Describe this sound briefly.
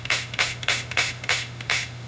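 Pump mister bottle of gold spray dye spritzing.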